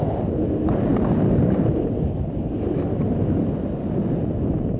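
Airflow buffeting the microphone of a camera carried on a tandem paraglider in flight: loud, steady, low wind noise.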